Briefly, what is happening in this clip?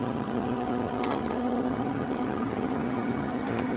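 Cat compact track loader's diesel engine running steadily with a constant drone and hum, a few faint clicks over it.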